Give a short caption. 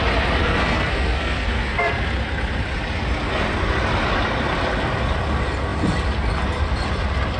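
Heavy truck's diesel engine running as it drives slowly past.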